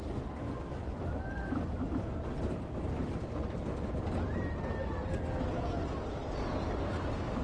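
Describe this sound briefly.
Suspended family roller coaster (Zamperla Air Force 5) in motion on its steel track: a steady, loud low rumble of the wheels running along the rails.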